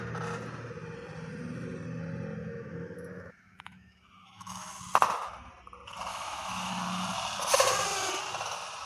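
Plastic Kinder Joy egg capsules handled on a tiled floor: a sharp knock as one is set down about halfway through, then the scrape of an egg rolling across the tiles for a few seconds.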